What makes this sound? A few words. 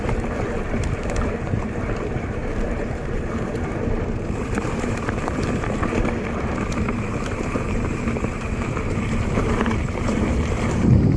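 wind noise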